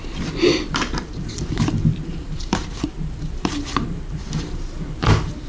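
Football trading cards being flipped through in gloved hands: faint card-edge ticks and slides, with one sharper click about five seconds in.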